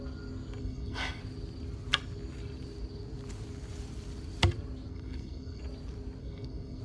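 Insects chirring steadily in the background, a thin high tone, with a few sharp knocks or snaps over it; the loudest is about four and a half seconds in.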